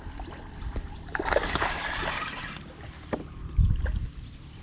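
Hooked bass splashing at the water's surface as it is reeled up to the boat, with a few sharp clicks and a low thump about four seconds in.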